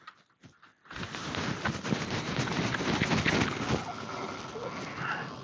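Dense splashing and crackling noise with many small sharp clicks, starting suddenly about a second in and running on.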